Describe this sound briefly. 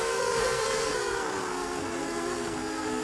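Multirotor drone's electric motors and propellers whining as heard from its onboard camera, the pitch wavering up and down with throttle.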